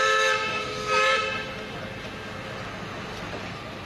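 Steam whistle of the paddle steamer Kingswear Castle blowing two short blasts, several steady tones at once, as she pulls away from the quay.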